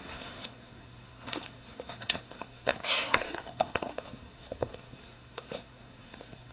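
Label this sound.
cat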